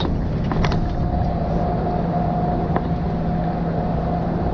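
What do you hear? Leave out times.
Inside the cab of a MAN truck at highway cruising speed: a steady drone of engine and road noise.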